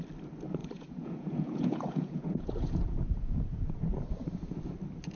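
Small irregular splashes and water sloshing from a hooked trout thrashing at the surface close to shore as it is reeled in, over light wind noise on the microphone.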